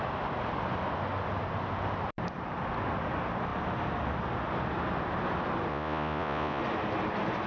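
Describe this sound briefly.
Steady road traffic noise.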